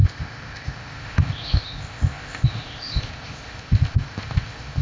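Dull low thumps of footsteps carried through a handheld camera as its operator walks, uneven at about two a second, with small birds chirping faintly a few times in the first half.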